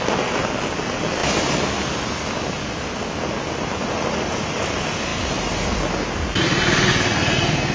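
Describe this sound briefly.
Heavy rain falling on a wet road, a steady hiss, mixed with the wet tyre noise of passing traffic.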